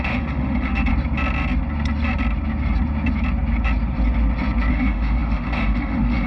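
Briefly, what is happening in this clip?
Off-road vehicle's engine running as it drives a dirt trail, the engine note rising and falling with the throttle. Frequent short knocks and rattles run over it.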